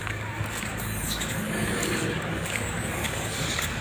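A steady low engine hum, like a motor vehicle running, with brief high chirps over it between about one and two and a half seconds in.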